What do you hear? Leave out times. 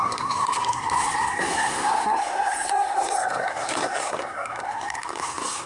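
A siren wailing in a slow rise and fall.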